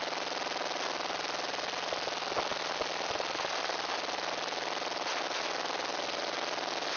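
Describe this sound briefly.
Small stationary engine running steadily at a constant speed beside a rebar bending machine, with a few sharp metal clanks as steel reinforcing bars are bent.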